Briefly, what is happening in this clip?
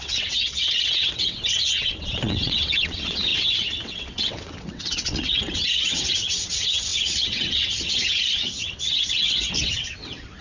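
A flock of budgerigars chattering continuously and flapping their wings as they are let out of a wire cage, with a couple of dull knocks.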